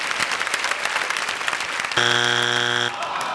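Hands clapping, then about two seconds in a game-show strike buzzer sounds once: a loud, low, steady buzz lasting about a second, marking a wrong answer that is not on the board.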